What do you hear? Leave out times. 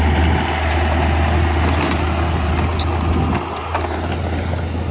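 Heavy diesel earthmoving machinery running with a steady low drone.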